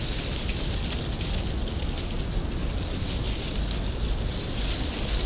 Galeliai, Lithuania, dried grass
very strong wind. microphones hidden in the dried grass.